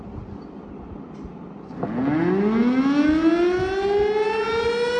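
Motor-driven siren starting up about two seconds in, its pitch rising steadily as it winds up. It is the siren that signals iftar, the time to break the Ramadan fast.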